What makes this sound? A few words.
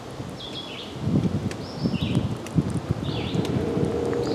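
bird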